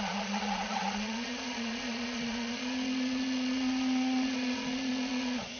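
Small electric motor on a model railway humming steadily. It steps up slightly in pitch about a second in, then cuts off shortly before the end, leaving a fainter hum.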